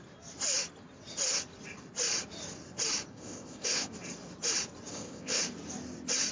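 Sharp, forceful breaths through the nose, one about every 0.8 seconds in a steady rhythm, as in a yogic breathing exercise.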